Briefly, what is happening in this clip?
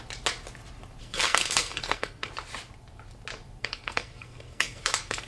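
Crinkling and rustling of a snack pouch of seasoned roasted crickets being opened and handled, in irregular bursts with two busier stretches.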